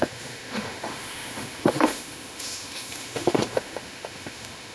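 Knocks and clatters of discarded baby gear being handled on asphalt, in several short clusters. The loudest is a pair of knocks about two seconds in.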